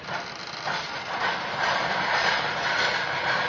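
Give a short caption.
Excavator's hydraulic demolition crusher biting through reinforced concrete.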